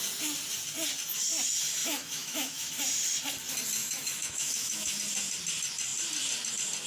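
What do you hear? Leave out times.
People's spontaneous voice sounds during kundalini practice.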